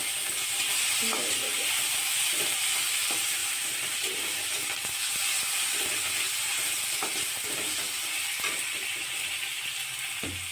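Chopped onion, tomato and green chilli sizzling in hot mustard oil in a karahi, with a metal spatula scraping and knocking against the pan at irregular intervals as the mixture is stirred.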